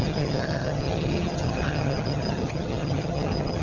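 Steady hubbub of a large, dense crowd, with scattered voices.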